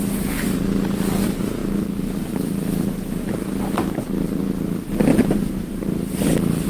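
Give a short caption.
Tabby-and-white domestic cat purring softly and steadily close to the microphone while being stroked.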